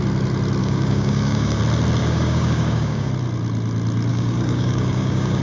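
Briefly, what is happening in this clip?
Supermarine Spitfire's Rolls-Royce Merlin V12 engine running at low power as the aircraft taxis, its four-bladed propeller turning.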